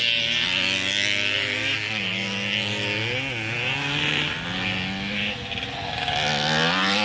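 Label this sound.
dirt bike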